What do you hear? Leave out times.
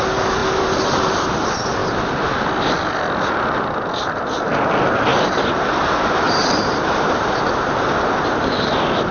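Steady rush of wind and airflow buffeting the microphone of a nose-mounted camera on an AXN Floater Jet foam RC plane in flight, with the plane's electric pusher motor and propeller running underneath.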